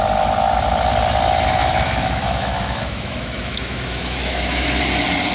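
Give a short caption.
Motorcycle and small-vehicle engines running close by, passing and idling.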